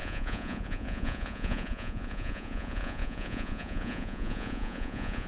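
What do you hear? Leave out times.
Warehouse-store ambience: a steady low rumble with frequent light clicks and rattles, and faint voices in the background.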